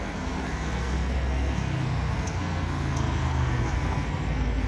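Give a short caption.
Road traffic passing along a town street.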